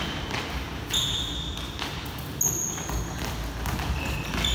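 Sneakers squeaking on an indoor court floor in short high squeals, with a futsal ball being kicked and struck several times during close one-on-one play. The sound cuts off abruptly near the end.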